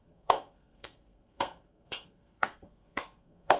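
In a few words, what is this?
hand claps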